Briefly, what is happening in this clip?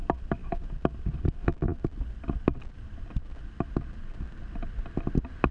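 Steady low outdoor rumble of wind and distant city noise on a hand-held camera high on a bridge, with many scattered clicks and knocks from handling the camera.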